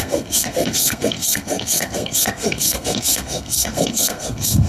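Manual air pump pushing air through a hose into a vinyl inflatable, a quick, even run of puffing strokes about four a second as the chamber slowly fills.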